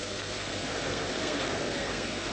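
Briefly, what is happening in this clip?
Hiss and mains hum of an old 1939 film soundtrack.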